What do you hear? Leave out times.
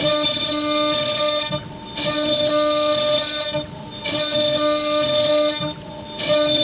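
CNC router spindle running at a steady high pitch while the bit cuts square holes in a wooden board.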